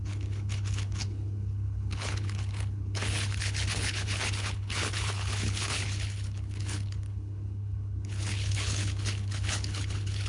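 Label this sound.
plastic bag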